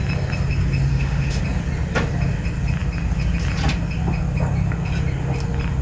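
Rabbit nibbling and chewing a whole beetroot held in a hand: small, irregular crunching clicks of its teeth on the root, over a steady low hum.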